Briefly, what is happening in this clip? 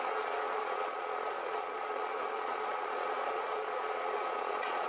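Cornstarch-coated chicken pieces sizzling in hot oil in a nonstick skillet, with a thin steady whine underneath.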